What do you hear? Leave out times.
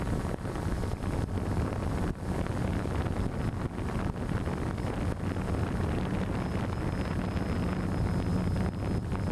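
DJI Phantom quadcopter's motors and propellers buzzing steadily in flight, heard from the camera carried on the drone, with wind rushing over the microphone.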